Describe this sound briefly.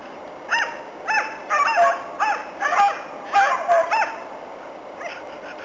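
Groenendael (Belgian Shepherd) dogs barking.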